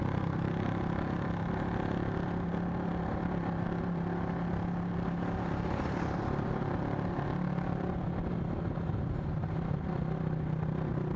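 Honda Vario 155 scooter's single-cylinder engine running steadily at cruising speed under a constant rush of wind and road noise. Near the end the sound eases off as the scooter slows.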